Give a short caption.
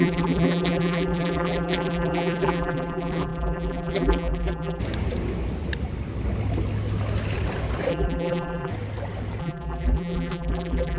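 Ocean waves washing against jetty rocks, with wind buffeting the microphone.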